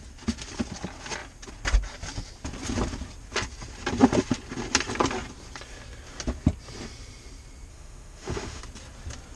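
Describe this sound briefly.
Irregular small clicks, taps and knocks of hands working at a pickup truck's plastic dashboard around the stereo, some sharp single clicks standing out.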